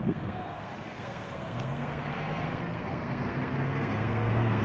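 A vehicle engine running, a steady low hum that starts about one and a half seconds in and grows louder as it draws closer.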